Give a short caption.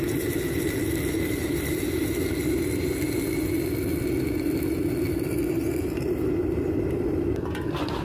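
Propane burner of a homemade gas foundry running with a steady rush of flame while aluminium cans melt in the crucible.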